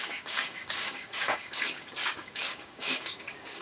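A trigger spray bottle misting rubbing alcohol onto a full-face gas mask: a quick series of short hissing sprays, about two to three a second.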